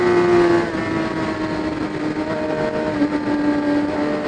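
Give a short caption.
Motorcycle engine heard from onboard, its revs rising and falling through the corners.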